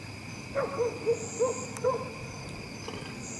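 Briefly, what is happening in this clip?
Night-time outdoor chorus.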